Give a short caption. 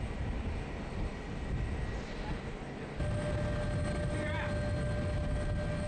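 Aircraft and machinery running steadily on a military airfield flight line: a low rumble with a high steady whine, the mix changing abruptly at cuts. In the last part a loud, steady low hum with several higher tones over it.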